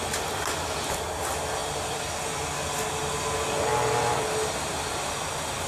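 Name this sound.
ambient noise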